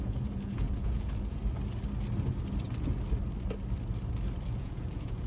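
Car driving on a wet road in rain, heard from inside the cabin: a steady rumble of road and engine noise, with rain hitting the car and scattered light ticks.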